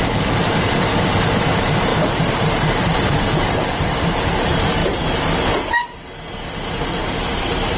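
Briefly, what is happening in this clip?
GE 110-ton diesel-electric switcher running with a steady, rhythmic throb as it moves past hauling a baggage car.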